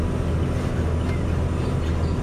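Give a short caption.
Diesel truck engine running under way, heard from inside the cab as a steady low drone with road noise.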